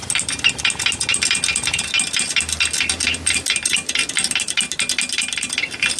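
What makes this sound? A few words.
stirring rod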